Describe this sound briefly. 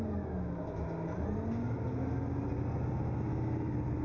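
Cabin sound of a dieselized New Flyer C40LF city bus under way: its Detroit Diesel Series 50 engine running, with a whine that rises and falls in pitch as the bus speeds up and slows. A few brief rattles come from the interior.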